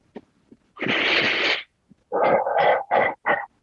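A person's forceful breath out through the mouth, lasting under a second, followed by a run of short voiced huffs about three a second that grow shorter and fainter, in time with bouncing and shaking the body.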